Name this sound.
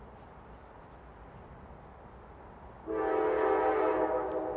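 train horn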